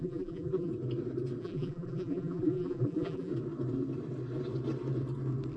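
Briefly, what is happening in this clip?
Race car engines running on a nearby racetrack, heard as a steady low rumble.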